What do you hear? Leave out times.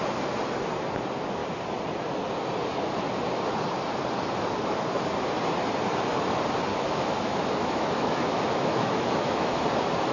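Floodwater rushing through a river barrage's open gates: a steady, unbroken rush of churning water.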